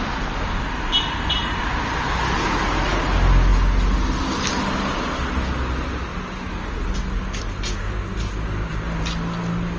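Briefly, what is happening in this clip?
Street traffic: a car engine running close by.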